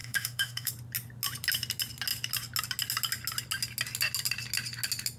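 Stirring rod clinking rapidly and irregularly against the inside of a small glass beaker, several clinks a second with a bright ring, while stirring to dissolve copper(II) chloride in water.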